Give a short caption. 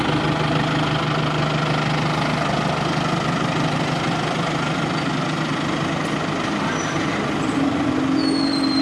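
Diesel bus engines running at a bus station. An Alexander Dennis Enviro200 single-decker pulls away, its engine note rising as it moves off, while other buses idle.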